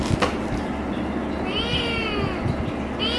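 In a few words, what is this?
kitten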